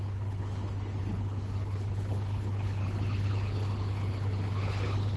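Livestock truck running with a steady low hum while its hydraulic tail-lift raises a cage of pigs to the upper deck, the hum growing slightly louder. Faint high squeals from the pigs now and then.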